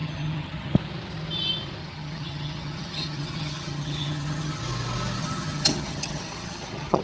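A steady low rumble with a few sharp metallic clicks of engine parts or tools being handled, two of them close together near the end.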